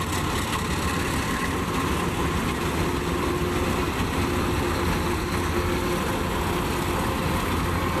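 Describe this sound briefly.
Kubota combine rice harvester running steadily while harvesting, its diesel engine and machinery making a continuous drone.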